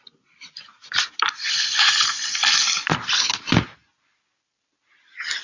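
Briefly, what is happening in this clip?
Close handling noise on the recording device.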